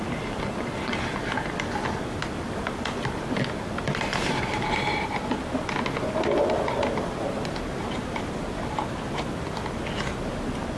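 A carving tool working a small piece of wood: faint, irregular clicks and ticks as the blade meets the wood, busiest in the middle, with a couple of short scraping cuts about halfway through.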